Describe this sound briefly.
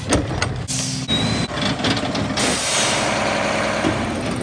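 Diesel engine of an International rear-loader garbage truck with a Heil PowerTrak body running, with air-brake hisses and the clatter and bangs of carts being emptied into the hopper. The sound changes abruptly several times.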